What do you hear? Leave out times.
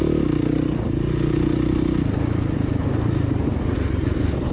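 Yamaha 250 single-cylinder off-road dirt bike engine under hard riding, its pitch rising and falling again and again as the throttle is opened and closed.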